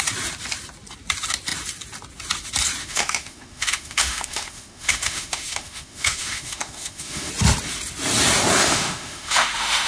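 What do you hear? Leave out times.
Dry, papery outer skin of an amaryllis bulb being scraped and peeled off with a kitchen knife: crackly tearing and crinkling, with many short scrapes and clicks.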